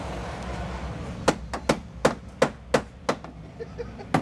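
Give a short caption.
Hand hammer beating on the crash-bent front end of a Nissan Silvia S13 drift car to straighten the damaged metal.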